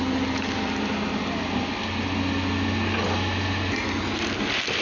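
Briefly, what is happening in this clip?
Excavator's diesel engine running steadily, with a few sharp knocks and a scraping clatter of rock and gravel.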